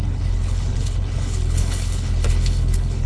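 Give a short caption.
A 1970 Chevrolet 2500 pickup driving, heard from inside the cab: a steady low engine drone whose note rises and falls a few times as the truck accelerates and eases off, with occasional faint clicks and rattles.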